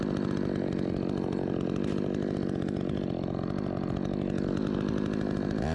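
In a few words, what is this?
chainsaw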